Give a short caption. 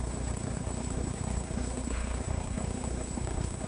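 Steady outdoor background noise: a low rumble and hiss with a constant thin high-pitched whine, and no distinct event.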